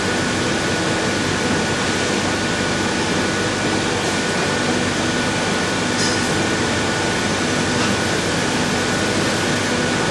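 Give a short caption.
A steady, even hiss with a faint high whine held under it.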